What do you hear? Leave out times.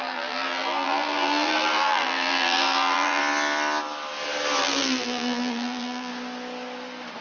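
E30 BMW M3 hillclimb race car engines accelerating hard, the engine note climbing through the revs and dropping at each gear change.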